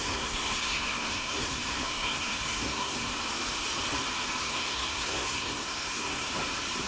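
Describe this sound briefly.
Steam locomotive hauling a passenger train, giving a loud, steady hiss of steam.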